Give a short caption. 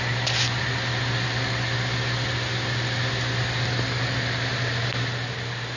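Steady low machine hum with an even hiss, like a running fan, with a couple of faint clicks.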